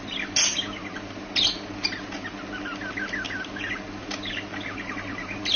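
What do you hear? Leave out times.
Budgerigars chattering and warbling: a continuous stream of quick, varied chirps, broken by a few sharper, louder squeaks, over a faint steady hum.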